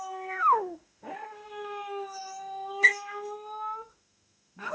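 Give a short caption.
Young husky-type dog howling in a run of long howls: the first two held on a steady pitch.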